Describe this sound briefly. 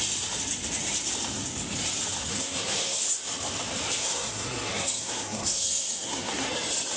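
Freight cars of a long mixed freight train rolling past close by: a steady, loud rumble and clatter of steel wheels on the rails.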